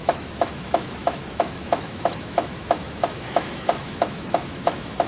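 Coolant dripping from a leaking radiator in a steady, evenly spaced series of faint drips, about three a second.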